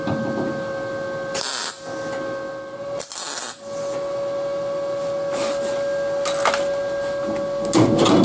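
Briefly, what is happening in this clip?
ARCCAPTAIN MIG200 MIG welder laying short tack welds along the seam of a sheet-metal patch panel.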